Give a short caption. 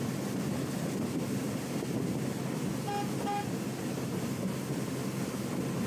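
Motorboat running at speed: steady engine drone mixed with water rushing past the hull and wind buffeting the microphone.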